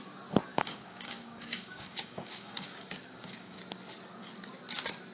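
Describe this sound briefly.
Small plastic spoon scraping and clicking against a plastic tray, stirring powdered frosting mix and water into a paste, in quick irregular strokes.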